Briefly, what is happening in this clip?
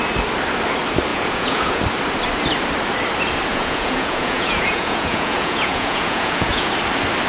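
Rainforest ambience: a steady, even rushing hiss.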